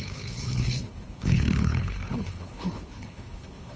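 Basset hound snoring in its sleep. A breathy draw in the first second is followed by a louder, low, rough snore about one and a half seconds in, which trails off.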